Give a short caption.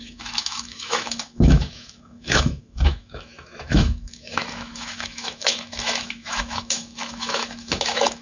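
Clear slime mixed with crushed eyeshadow being squeezed, stretched and folded by hand: a continuous run of sticky crackles, pops and squelches, with a few heavier squishes.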